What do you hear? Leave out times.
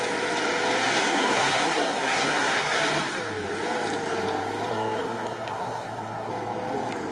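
Off-road car's engine revving hard under load on a muddy course.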